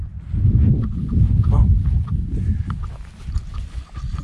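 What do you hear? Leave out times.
Dogs (a chocolate Labrador and a springer spaniel) sniffing and rustling through long grass close to the microphone, over a low, uneven rumble.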